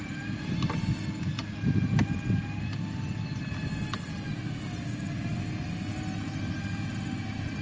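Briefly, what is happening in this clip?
Motor grader's diesel engine running under load as it pushes soil, a steady low drone with a whine that rises and falls slowly.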